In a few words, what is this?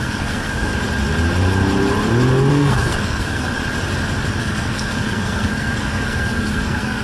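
outboard motor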